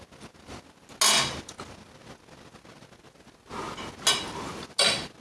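Metal cutlery clinking against the dishes: one loud clink about a second in, then two more close together near the end, with a softer scrape just before them.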